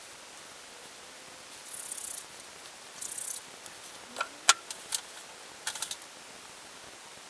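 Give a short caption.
Hands twisting and rubbing dreadlocks, making short scratchy rustles of hair, with scattered light clicks and taps.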